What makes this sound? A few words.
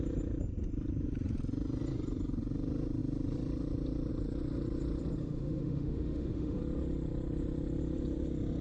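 motorcycle engine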